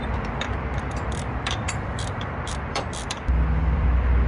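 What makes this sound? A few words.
bolts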